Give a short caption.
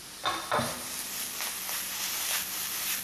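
Diced potatoes, sausage and vegetables sizzling with a steady hiss in a hot non-stick frying pan over a gas flame.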